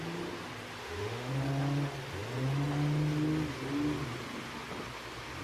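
A work boat's engine revving up and down in several swells, over a steady rush of fast, turbulent water.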